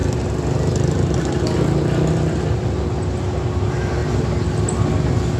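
Steady engine noise of slow road traffic, a motorcycle and a small truck going past.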